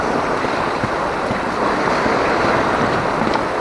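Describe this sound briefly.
Sea surf washing against a rocky shore, with some wind on the microphone.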